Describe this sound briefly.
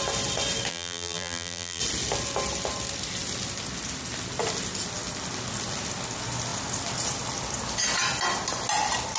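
Capsicum and gravy sizzling and simmering in a metal pan over a gas flame as it comes to the boil.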